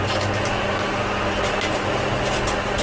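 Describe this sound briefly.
Plastic bottle handled by hand: a few sharp plastic clicks.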